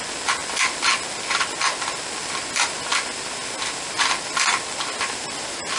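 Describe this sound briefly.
Plastic 2x2 Rubik's cube being turned fast during a timed speed solve.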